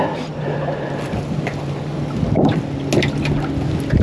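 Wet nylon cast net being lowered and shaken out onto the deck of an aluminium boat after a throw, with water running off it and a few short knocks and rustles about 2.3 and 3 seconds in. A faint steady low hum sits under it.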